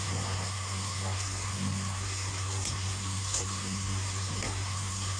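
Oil sizzling steadily as potato slices deep-fry in a pan, with a wire spider skimmer clicking against the pan a few times as it stirs.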